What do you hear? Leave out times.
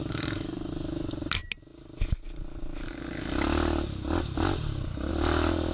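Off-road motorcycle engine running at low trail speed on the rider's own bike, with the bike clattering over rocks and roots.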